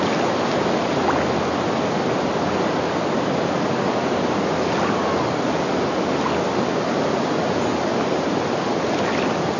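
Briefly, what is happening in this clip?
Soft wind over the marsh reeds and water lapping the shore, an even, steady rush.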